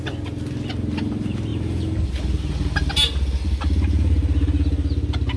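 A motor vehicle's engine running steadily, growing louder from about three and a half seconds in, with a few faint clicks over it.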